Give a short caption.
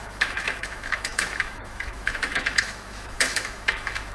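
Typing on a computer keyboard: an irregular run of light key clicks.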